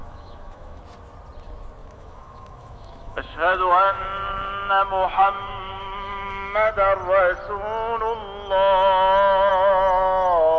El Maarad, Tarablus, Libanon - muezzin echo at niemeyer fair ground tripoli
Muezzin echoing over the field of Tripoli International Fair designed by legendary Brazilian architect Oscar Niemeyer in 1963.